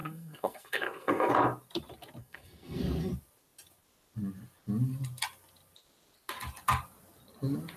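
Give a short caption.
Short stretches of a low, indistinct voice mixed with scattered clicks and knocks of objects being handled at a desk.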